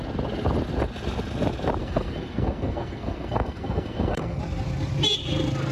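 Engine and road noise of a moving vehicle driving along a highway, a steady rumble. A vehicle horn sounds briefly near the end, as one held pitched tone.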